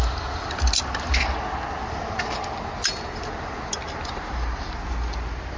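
Scattered sharp metallic clicks and taps as a brass hose spigot is screwed onto a riser pipe with pliers, the loudest click about three seconds in, over a low rumble of handling noise.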